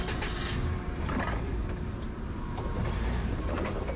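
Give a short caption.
Steady drone of dock machinery with a few held tones.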